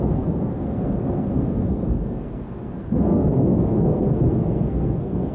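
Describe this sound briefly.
Thunder rumbling low and heavy during a violent thunderstorm.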